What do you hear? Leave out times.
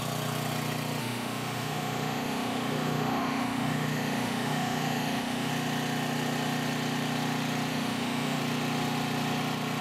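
Briggs & Stratton 11 hp OHV single-cylinder generator engine running steadily on natural gas through a tri-fuel carburetor conversion, its mixture opened up so that it runs fine.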